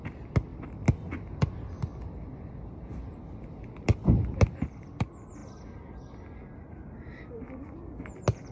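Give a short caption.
Football kept up with the feet.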